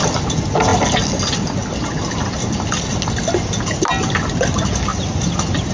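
Water lapping and trickling against a boat hull, with a few brief knocks and one sharp click about two-thirds of the way through.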